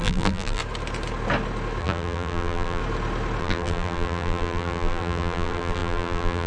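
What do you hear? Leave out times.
Massey Ferguson 165 tractor engine running steadily as it powers a hydraulic log splitter, with a few sharp cracks and knocks scattered through as the splitter works the wood.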